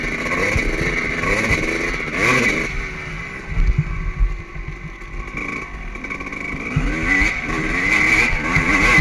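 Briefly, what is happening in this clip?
2003 Suzuki RM 250's two-stroke single-cylinder engine heard from on board while the bike is ridden hard: the pitch climbs through each gear and drops back at shifts and corners, over and over. Short knocks and clatter from the bike hitting bumps come through alongside.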